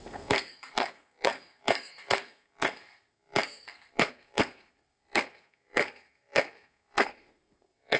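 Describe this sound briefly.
Semi-automatic pistol fired rapidly in a USPSA stage, many sharp shots often in quick pairs, in three strings broken by two short pauses while the shooter moves between positions.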